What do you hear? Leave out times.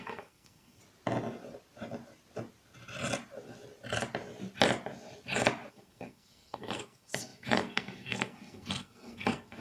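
Dressmaking scissors cutting through several folded layers of stretch lycra fabric on a table.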